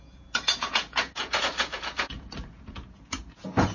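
A small homemade scooter being shaken hard by its bar, its loose parts rattling in a quick run of sharp metal clicks, several a second, then one loud knock near the end. The rattle shows that the scooter is not dialed: parts are still loose.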